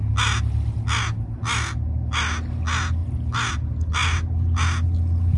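A crow cawing about ten times in quick succession, roughly two caws a second, then stopping about four and a half seconds in: scolding the dog foraging among the crows. A steady low rumble runs underneath.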